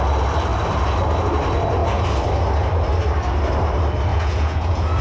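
Mine-train roller coaster cars running along the track, heard from on board: a steady, loud, low rumble with a rattling haze above it and no breaks.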